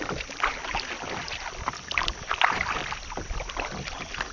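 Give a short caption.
Double-bladed kayak paddles dipping into the river and splashing, with water dripping off the blades in irregular strokes.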